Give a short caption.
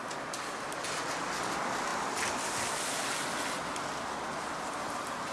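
Street traffic on wet asphalt.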